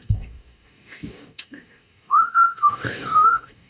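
A person whistling a few short, wavering notes, starting a little after two seconds in and lasting about a second and a half, with a few faint clicks before it.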